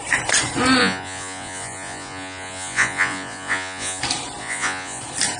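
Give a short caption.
Shells of king crab legs clicking and cracking as they are worked open with a metal crab cracker and scissors.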